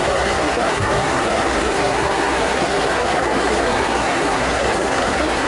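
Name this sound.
river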